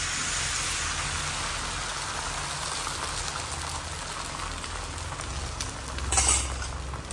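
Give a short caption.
Eggs being beaten in a bowl, with quick clicks of a spoon or fork against its side.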